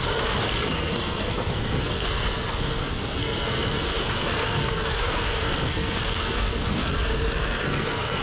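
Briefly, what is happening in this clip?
Wind buffeting an action camera's microphone over the rumble of gravel-bike tyres rolling on a gravel road, with a steady hum throughout.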